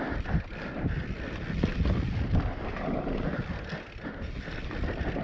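Mountain bike descending a dirt trail at speed: wind buffeting the microphone over the rumble of the tyres on dirt, with the bike rattling and knocking repeatedly over bumps.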